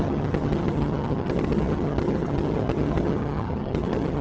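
Fireworks display: aerial shells bursting overhead, a dense, unbroken run of sharp bangs and crackles.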